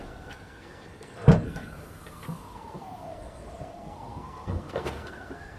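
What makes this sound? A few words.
siren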